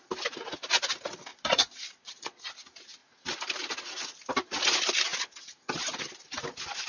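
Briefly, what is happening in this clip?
Unboxing handling noise: a cardboard box, a foam-sleeved unit and plastic-bagged parts being pulled out and set down, with irregular rustles, crinkles and scrapes in short bursts and brief pauses.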